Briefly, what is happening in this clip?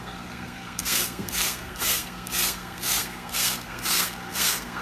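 Hand-pump spray bottle squirting water onto a frog's foam egg nest.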